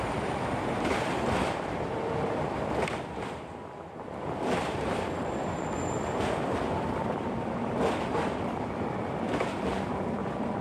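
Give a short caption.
Hong Kong double-decker tram running along its track: a steady rumble of steel wheels on the rails.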